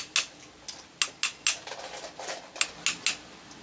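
Small metal hammer tapping on an electric fan motor's housing: sharp metallic taps in quick groups of two or three, about eight in all. The tight-fitting housing is being knocked into place.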